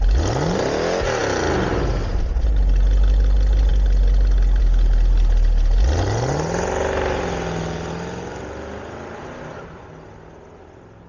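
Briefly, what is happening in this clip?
A 1971 Dodge Challenger R/T's 340 cubic-inch V8 exhaust, idling steadily and revved in several blips, each rising and falling.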